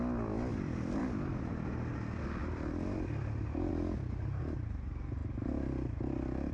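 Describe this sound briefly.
KTM 250 SX-F dirt bike's single-cylinder four-stroke engine at racing speed, its pitch rising and falling again and again as the throttle is opened and closed, with frequent knocks and rattles over the rough track.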